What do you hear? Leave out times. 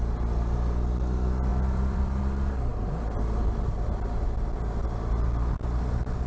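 BMW R1200 GSA's flat-twin engine pulling as the bike accelerates.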